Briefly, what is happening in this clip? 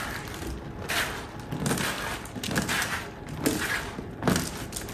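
Raw aubergine cubes tossed and turned by hand on a parchment-lined baking tray.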